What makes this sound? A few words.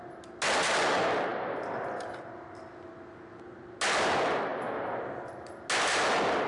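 pistol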